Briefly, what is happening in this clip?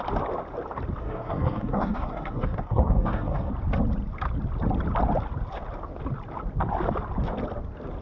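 Wind buffeting the microphone over sea water lapping and splashing against the hull of a one-person outrigger canoe, a steady rumbling rush that rises and falls with the gusts.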